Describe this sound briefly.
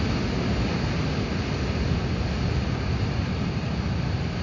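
Rough sea surging and breaking as white surf against rocky cliffs below, mixed with wind buffeting the microphone.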